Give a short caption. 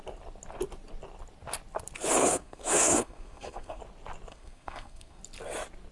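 Close-miked eating of spicy jjamppong noodle soup.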